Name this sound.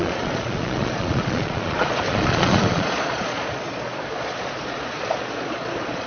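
waves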